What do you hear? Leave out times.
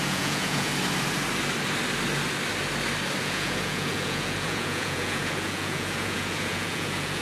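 Machinery of a running circuit-board recycling line: a continuous rushing noise of motors, fans and conveyors with a low steady hum underneath.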